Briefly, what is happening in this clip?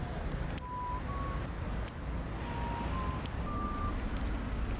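Street traffic, with cars and a van passing, as a steady low noise. Over it sounds a string of short held high notes at changing pitches, a thin tune.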